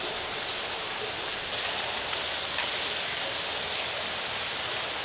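Water splashing steadily in an indoor fountain basin, an even rush of noise. There is a single faint click near the middle.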